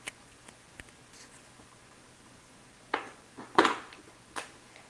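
Small plastic toy pieces clicking and clattering as they are handled and pressed onto a plastic playset: a few faint clicks in the first second, then several louder clacks about three to four and a half seconds in.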